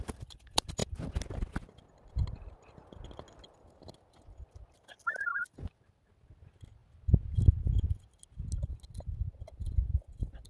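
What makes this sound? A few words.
footsteps in snow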